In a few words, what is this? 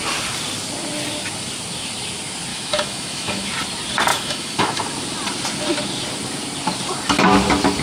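insects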